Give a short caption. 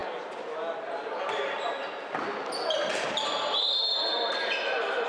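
Indoor handball game in an echoing sports hall: a handball bouncing and thudding on the wooden court, high-pitched squeaks, and players' shouts and voices.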